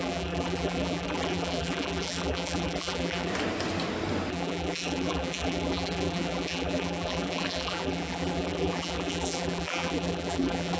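Small hand tools, a hex key and a screwdriver, clicking and tapping against screws and a metal cover plate on a plastic machine housing: scattered sharp ticks at irregular intervals over a steady low hiss, one louder click near the middle.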